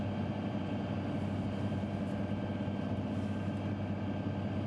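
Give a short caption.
Fendt 939 Vario tractor's six-cylinder diesel engine running steadily under load while it drives a Meri-Crusher, heard inside the cab: an even, heavy drone with a steady high whine over it.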